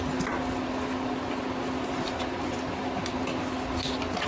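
Hands working at an ATV carburetor while loosening its top: one sharp click about half a second in and a few light clicks near the end, over a steady low hum.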